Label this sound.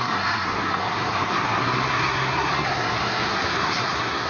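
tractor engine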